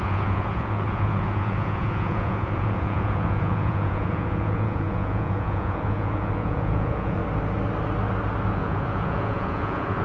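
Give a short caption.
Twin jet engines of a Rouge Airbus A319 running at takeoff thrust as the airliner rolls away down the runway.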